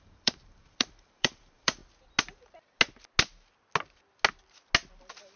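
Small wooden-handled axe chopping a thin branch laid across an old log: a run of sharp wooden strikes, about two a second, stopping about four and a half seconds in.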